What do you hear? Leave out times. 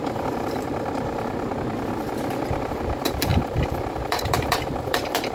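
Sharp clicks and knocks from handling the plastic housing and parts of a disassembled Makita orbital sander.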